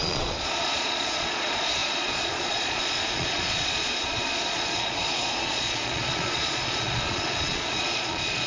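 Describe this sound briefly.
F-35B's F135 jet engine running up in a tethered hover-pit test.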